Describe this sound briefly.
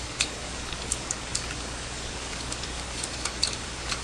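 Folded paper dollar bill crinkling as it is handled and unfolded, a scatter of small, sharp crackles and clicks at irregular intervals.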